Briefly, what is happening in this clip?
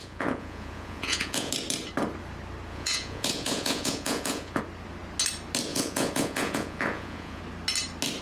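Hand hammer striking a steel knife blade on a stump anvil.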